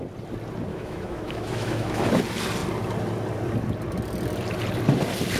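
Motorboat engine running at a steady hum under the rush of wake water past the stern and wind on the microphone, with louder surges of wash or wind about two and a half and five and a half seconds in.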